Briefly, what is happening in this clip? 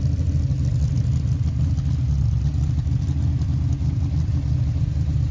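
Pontiac 455 V8 with a hydraulic roller camshaft, warmed up and idling steadily on an engine run stand, its exhaust coming through two short mufflers.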